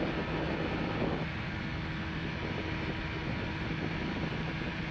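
Airbike ultralight airplane's engine and propeller running steadily in flight, a constant drone.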